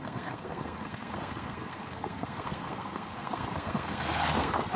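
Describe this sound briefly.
Wind and road noise of a moving pickup truck, heard from its open cargo bed.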